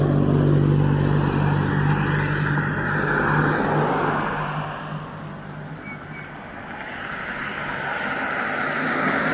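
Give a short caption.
Road traffic.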